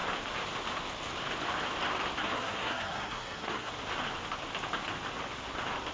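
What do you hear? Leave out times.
Steady heavy rain falling and splashing, with many separate drops striking a tin roof close by.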